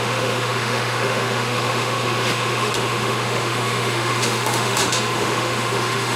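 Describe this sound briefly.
A steady low machine hum from a running shop motor, with a few short metal clicks and taps as a dial bore gauge is worked into the two-stroke motorcycle cylinder to measure the freshly honed bore.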